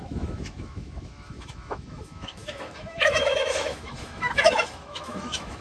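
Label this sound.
turkey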